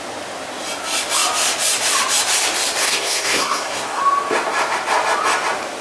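Chef's knife sawing through a baked pound cake on a wooden board, in quick back-and-forth strokes. The strokes start about a second in, ease off around four seconds, and come again more loosely before stopping near six seconds.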